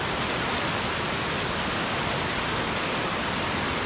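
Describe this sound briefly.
Beas River rapids: fast mountain water rushing over boulders, a steady, unbroken rush of white water.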